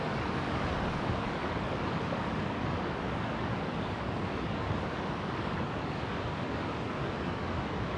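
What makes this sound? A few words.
river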